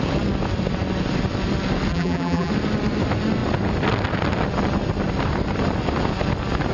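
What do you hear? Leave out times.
Onboard sound of a GAUI multirotor drone in flight: the electric motors and propellers give a steady, droning hum, with wind rushing over the microphone.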